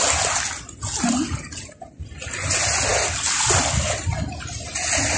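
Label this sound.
sea waves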